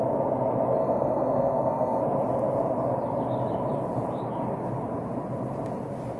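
Distant Rhaetian Railway train running over the stone Landwasser Viaduct: a steady rumble that slowly fades as the train moves away. A single sharp click sounds near the end.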